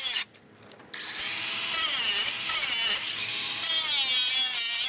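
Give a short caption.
Ridgid 18V cordless angle grinder cutting bent steel anchor bolts down flush with a concrete slab: a loud, high whine that wavers in pitch as it cuts.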